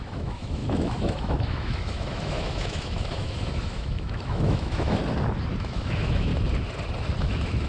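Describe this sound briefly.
Wind rushing and buffeting over the microphone of a skier's camera during a fast descent, mixed with the hiss and scrape of skis on packed snow that swells with each turn.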